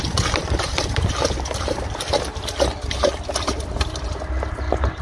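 Sugar syrup glugging out of an upturned plastic bottle into a beehive feeder, as air gurgles up into the bottle in a quick, irregular string of glugs.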